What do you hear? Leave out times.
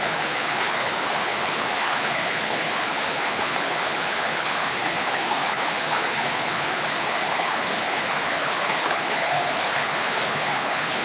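Heavy rain pouring down in a steady, unbroken hiss.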